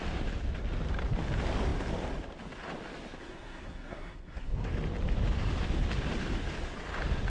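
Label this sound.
skis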